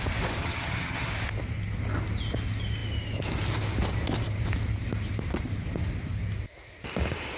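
An insect, cricket-like, chirping in a steady high-pitched pulse of about three chirps a second, cutting off about a second before the end. Scattered light clicks and taps sound over it.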